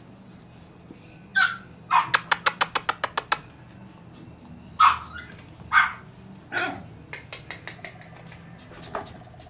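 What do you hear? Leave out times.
Peekapoo puppies yipping and barking in play: short sharp yaps scattered through.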